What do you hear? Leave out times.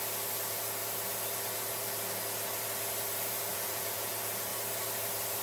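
Spray-painting equipment running steadily for a truck primer job: a constant hiss over an even machine hum with several steady tones.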